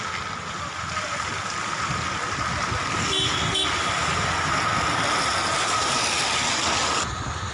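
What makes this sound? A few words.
wind and traffic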